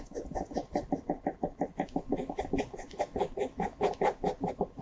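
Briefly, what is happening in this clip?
Ballpoint pen hatching on paper.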